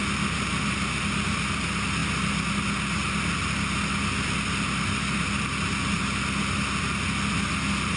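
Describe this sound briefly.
Remos G-3/600 light-sport aircraft in cruise: its Rotax 912 engine and propeller drone steadily with a low hum, under a heavy rush of wind on the microphone.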